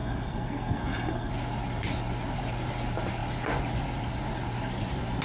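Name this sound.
knife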